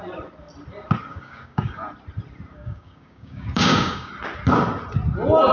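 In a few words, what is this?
volleyball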